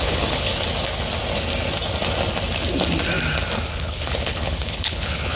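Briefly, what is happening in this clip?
Food sizzling over a charcoal fire, with scattered sharp pops and crackles.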